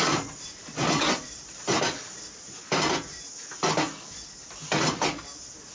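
Bare Ford flathead V8 block, heads off, being turned over by hand: about eight short mechanical rasps, roughly one a second, as the crank turns and the pistons move in their bores.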